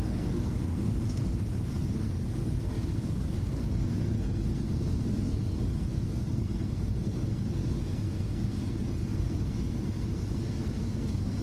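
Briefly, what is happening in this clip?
Steady cabin noise inside a Boeing 737-800 on approach: an even, unchanging low rumble from the CFM56-7B engines and the airflow past the fuselage.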